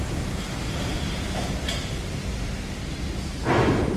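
R44 subway train on the Staten Island Railway running on the track, a steady low rumble of wheels on rail, with a brief louder swell about three and a half seconds in.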